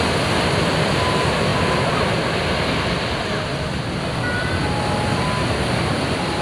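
Ocean surf breaking on rocks and washing back, a steady rushing noise, with a few faint short high tones over it.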